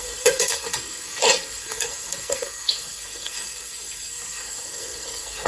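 Light metallic clicks and clinks of a wire pan handle and a stainless steel trivet as a round egg pan is lifted out of an air fryer basket, the loudest about one and a half seconds in. A dull thump near the end as the pan is set down.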